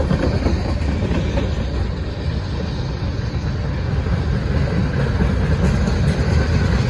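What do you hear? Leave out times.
Freight cars rolling past on the near track: a steady, heavy rumble of steel wheels on rail.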